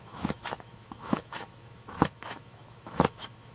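Kitchen knife slicing through raw carrot onto a thin plastic cutting mat: a crisp crunch and tap with each slow cut, roughly one a second.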